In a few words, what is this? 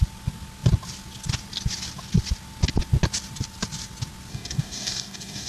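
food scraps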